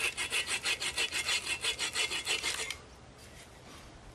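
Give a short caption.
Hand saw cutting through a wooden pole.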